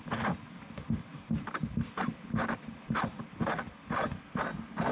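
Valve seat cutting tool twisted by hand in a motorcycle cylinder head, rasping against the valve seat in short back-and-forth strokes, about two a second: a trial cut to see where it contacts the seat.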